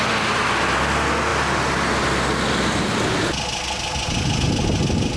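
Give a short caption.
Heavy military tractor truck's engine running steadily as it tows a loaded missile transporter-loader trailer past.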